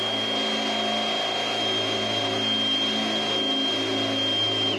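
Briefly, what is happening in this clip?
Small electric motor spinning up with a wavering whine.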